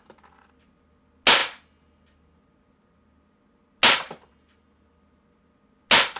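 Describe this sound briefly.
Umarex Desert Eagle CO2 pellet pistol firing .177 pellets.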